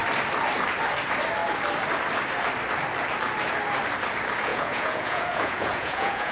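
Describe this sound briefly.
A large audience clapping steadily, with shouts and whoops of cheering scattered above the applause.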